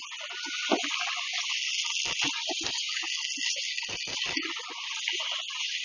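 Thick masala gravy with paneer sizzling in a nonstick pan, a steady hiss, while a silicone spatula stirs it gently with soft scrapes and small clicks.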